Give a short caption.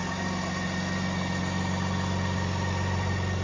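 BMW K1600GT SE's inline-six engine idling steadily, a smooth even hum with a faint high whine above it.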